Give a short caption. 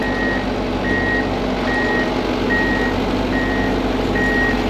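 Ponsse Elk forwarder's diesel engine running steadily as the loaded machine drives.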